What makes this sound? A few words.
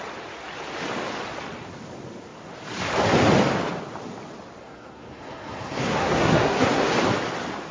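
ocean waves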